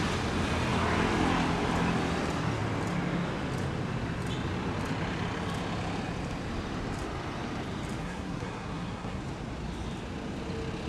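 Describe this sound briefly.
Steady rumble of jet engines from wide-body airliners landing, mixed with road traffic noise.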